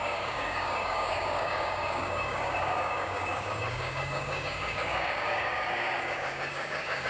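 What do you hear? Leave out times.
O-scale three-rail model trains rolling on track, with steady wheel and rail clatter from a string of passing hopper cars.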